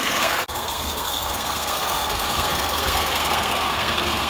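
Butane-fired live-steam model locomotive under steam, giving a steady hiss of steam and burner. The sound cuts out for an instant under a second in, then goes on unchanged.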